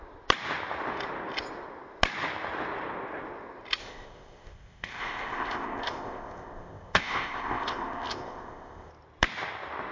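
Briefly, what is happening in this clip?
Gunshots in an open field.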